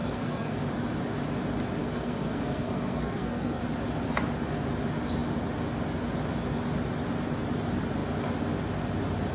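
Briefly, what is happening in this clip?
A few light wooden clicks and taps as a plywood rail piece is test-fitted against plywood frames, over a steady low machine hum.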